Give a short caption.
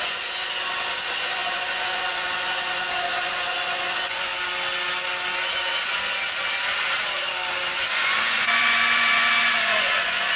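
Jobsite table saw running and ripping poplar boards.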